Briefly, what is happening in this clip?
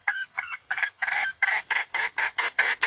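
Red junglefowl hen calling.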